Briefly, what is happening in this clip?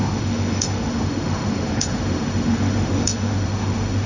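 Touchscreen phone taps.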